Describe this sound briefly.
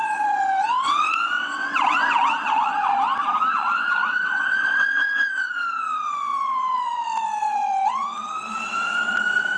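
Fire rescue truck sirens wailing.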